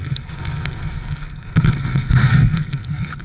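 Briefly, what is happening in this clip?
Muffled rush of sliding down a slope through deep powder snow, with frequent sharp knocks and bumps.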